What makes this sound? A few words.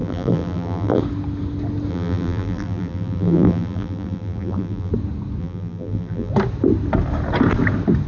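boat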